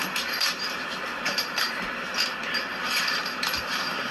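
A kitten batting a small object across a hardwood floor: scattered light clicks and taps over a steady background hiss.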